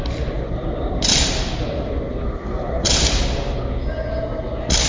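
Three sharp slaps from hands striking drill rifles during silent rifle drill, about two seconds apart, each echoing briefly in a large hall.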